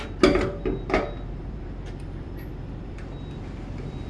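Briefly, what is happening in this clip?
Diesel pump nozzle knocking against a semi truck's polished fuel tank as it goes into the filler neck.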